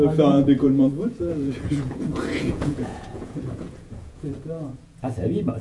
Mazaugues, France - Exploding dynamite
Into the Mazaugues underground bauxite mine, we explode a tunnel with a dynamite stick. It's made in aim to enter in a new cave. A big well is mined, in order to reach the actually impossible to access cave. The explosion has an EXTREMELY high pressure. So, you wont hear a bam, but only the recorder becoming completely lost, because of the sticked sensors.